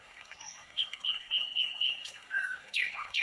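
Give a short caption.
Birds chirping and trilling, several different calls and quick rattling trills.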